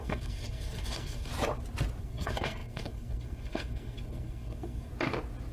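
Cardstock and patterned paper handled on a cutting mat: a string of short, separate paper rustles and light taps, with a sharper one a little past five seconds in.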